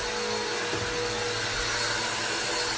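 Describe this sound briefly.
Vacuum cleaner running.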